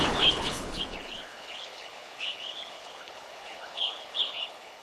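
Small bird chirping in short repeated calls over steady outdoor background noise; the background noise drops away about one and a half seconds in.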